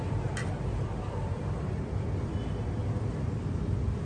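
Steady low rumble of street ambience, with two sharp clicks in the first second.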